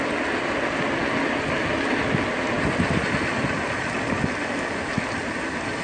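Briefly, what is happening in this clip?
Riding noise from an A2B Metro electric bike under way: a steady rush of wind and road noise with a few short knocks.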